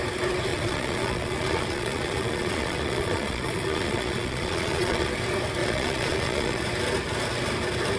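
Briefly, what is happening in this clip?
Horizontal metal-cutting band saw running steadily while its blade feeds slowly down through a metal tube, the electric motor's steady hum under the blade cutting through the metal.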